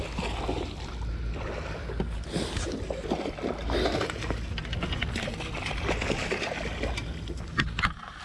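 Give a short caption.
Wind rumbling steadily on the microphone, with clicks and knocks of handling, while a chum salmon is played and landed with a landing net.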